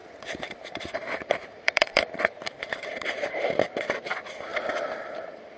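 Action camera being handled and turned: irregular clicks, scrapes and rubbing on its body, with two sharp knocks about one and a half seconds in.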